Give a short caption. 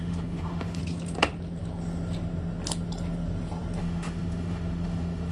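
Close-up eating of small octopus in spicy sauce: wet slurping and sucking as the tentacles are drawn into the mouth, with chewing, lip smacks and scattered small clicks, a few of them sharp and louder. A steady low hum sits underneath.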